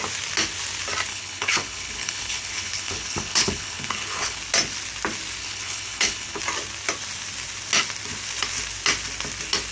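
Chopped onions sizzling in a little sunflower oil in a stainless steel frying pan, with a steady hiss. A metal spoon stirring them clicks and scrapes against the pan at irregular moments, roughly once a second.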